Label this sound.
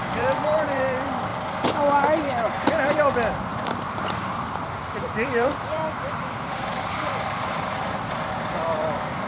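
truck engine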